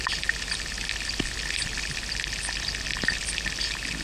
Aknysteles, Lithuania, underwater activity
underwater activity in a lake. hydrophones. and it's heard how auto is passing on the near road
28 June